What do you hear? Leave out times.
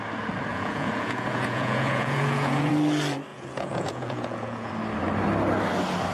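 Sports-car engines accelerating away.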